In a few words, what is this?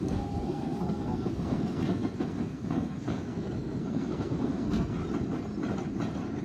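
steam train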